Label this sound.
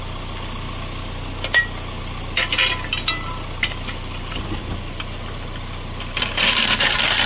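metal lathe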